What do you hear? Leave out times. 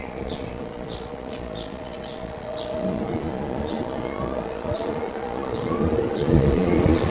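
A New York City subway train running on the tracks.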